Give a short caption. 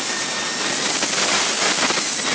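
Wren 100K Pro model jet turbine running at high RPM with a steady high-pitched whine and rushing exhaust.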